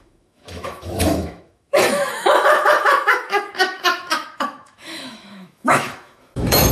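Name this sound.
dog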